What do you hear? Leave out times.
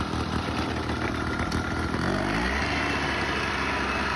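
Engine of a Honda UM-T12 self-propelled mower idling.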